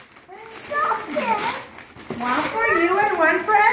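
Young children's voices: high-pitched, excited exclamations and talk that the recogniser could not make into words, after a quieter first second.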